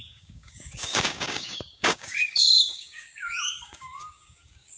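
Birds chirping: a quick run of short calls sliding up and down in pitch, loudest about two and a half seconds in and thinning out by four seconds. Just before them, a brief rustling noise and a sharp click.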